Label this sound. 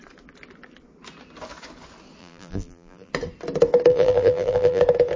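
stick blender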